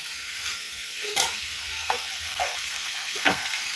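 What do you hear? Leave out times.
A metal spoon scrapes and knocks against a stainless-steel kadhai as potato-and-capsicum sabzi is stir-fried.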